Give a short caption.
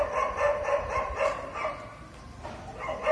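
Street dogs barking in rapid volleys: about five bouts of quick barks with short pauses between them.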